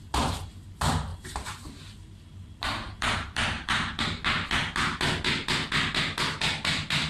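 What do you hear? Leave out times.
Hands rolling a filled poppy-seed dough log on a marble slab, with a few single knocks on the stone.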